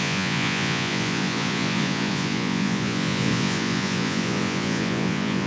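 Steady rain, an even hiss with a low rumble beneath it.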